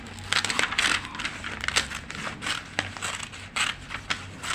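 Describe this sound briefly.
Scissors cutting out a paper sewing pattern: a long run of snips with paper rustling, broken by a couple of brief pauses.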